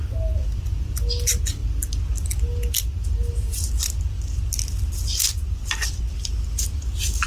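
Light metallic clicks and scrapes of a dental pick prying a gas ring off a steel AR-15 bolt, coming irregularly every second or so, over a steady low hum.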